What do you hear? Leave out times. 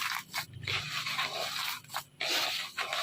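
Mashed boiled potato with finely chopped vegetables and spices being mixed in a bowl: irregular squishing and scraping strokes with short pauses between them.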